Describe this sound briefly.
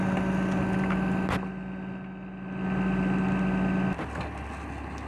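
Refuse truck running with a steady mechanical hum while it discharges a load of scrap wood and board, which slides out and clatters and crackles onto the pile.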